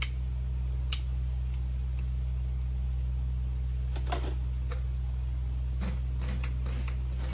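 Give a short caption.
Farrier's hand tools working on a horse's hoof on a hoof stand: a long run of light, irregular metallic clicks and taps, over a steady low hum.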